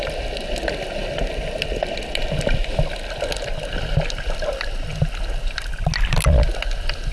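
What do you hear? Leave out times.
Muffled underwater water noise recorded through a GoPro's waterproof housing while snorkelling.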